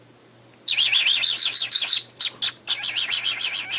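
Cockatiel calling in a rapid chattering series of chirps, about eight a second. It starts about a second in, falters briefly in the middle, then runs on again.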